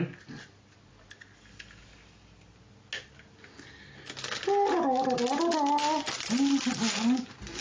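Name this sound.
cardboard box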